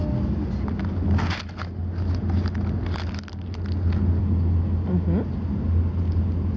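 Plastic snack wrappers crinkle and rustle as they are handled, with the strongest crackle about one and a half seconds in. Under them runs the steady low rumble of a high-speed train cabin in motion.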